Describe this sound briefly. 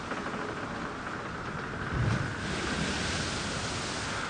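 Storm at sea around a ship.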